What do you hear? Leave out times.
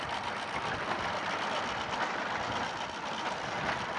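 Ride-on miniature train running steadily along its track, heard from the passenger cars as a constant, even running noise with no sudden knocks or changes.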